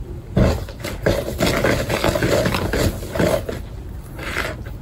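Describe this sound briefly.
A spoon stirring thick brownie batter in a plastic mixing bowl.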